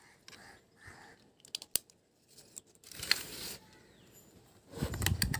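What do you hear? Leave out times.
Scattered small plastic clicks, taps and handling noise from fitting AA batteries into a Dell wireless mouse and turning the Dell wireless keyboard over.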